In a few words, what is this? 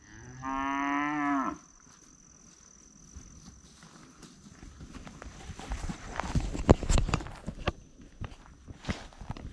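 cow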